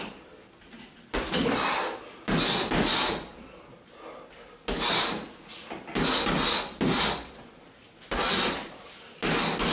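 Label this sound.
heavy bag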